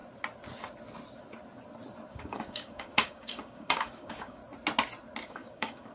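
Eating rice by hand from an aluminium foil tray: a scatter of light, sharp crinkles and clicks as fingers scoop in the tray and she chews, thickest in the second half, over a faint steady hum.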